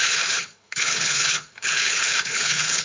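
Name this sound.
electric motor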